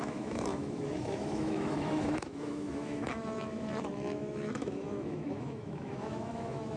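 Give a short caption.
A pack of racing runabout personal watercraft (sit-down jet skis) running at high revs, several engine notes overlapping, their pitch rising and falling as they power through the turns.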